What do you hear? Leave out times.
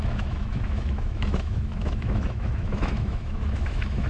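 Heavy wind buffeting on the microphone from fast movement, a steady rumble, with irregular rattles and clicks scattered through it.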